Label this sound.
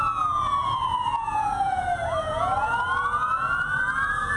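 siren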